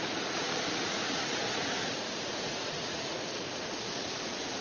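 Steady rushing of a nearby river, an even wash of flowing water that thins slightly in its upper part about two seconds in.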